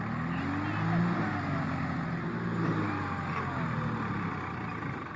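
Swaraj 744 tractor's three-cylinder diesel engine revving hard under heavy load, its pitch rising and falling, as the stuck tractor spins its rear wheels in soft soil trying to pull a fully loaded trolley.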